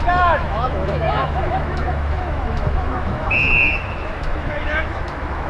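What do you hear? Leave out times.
Players shouting calls across the ground.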